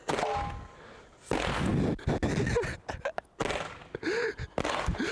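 Handheld multi-shot firework tube firing its charges one after another: a sudden loud shot about a quarter second in, another about one and a half seconds in, then a run of shorter sharp cracks.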